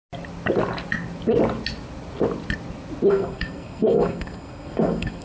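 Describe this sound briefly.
Close-up eating sounds of a person chewing chicken and rice picked off the bone by hand.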